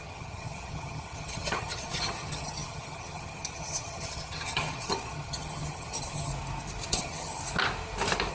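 Cardboard toilet-roll rings being handled and threaded with a needle and thread: soft rustling and light taps, with a few sharper clicks about 1.5, 4.5 and 7.5 seconds in, over a faint steady hiss.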